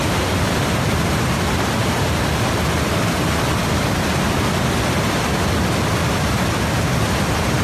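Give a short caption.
Water of Ocqueoc Falls rushing over the cascade.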